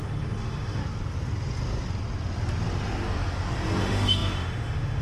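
Steady low rumble of street traffic. An engine revs up briefly about three and a half seconds in.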